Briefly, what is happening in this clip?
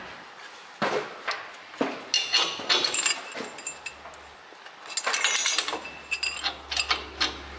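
Steel clinking and clanking with a ringing edge as the differential carrier, with its ring gear and bearings, is worked out of a Dana 30 front axle housing.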